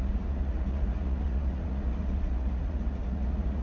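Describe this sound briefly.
Steady low rumble of tyre and engine noise heard inside a car's cabin while cruising at highway speed.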